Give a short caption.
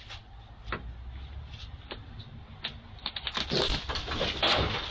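A black vulture moving about on dry straw and twig litter.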